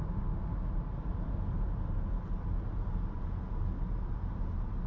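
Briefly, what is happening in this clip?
Cabin noise of a Nissan X-Trail e-Power SUV cruising on the motorway: steady tyre roar and wind noise with a constant low hum underneath.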